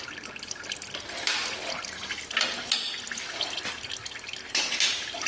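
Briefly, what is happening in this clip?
Automatic transmission fluid trickling in a thin stream from the Aisin 09D gearbox's level tube into a drain container. A few sharp clicks come through it.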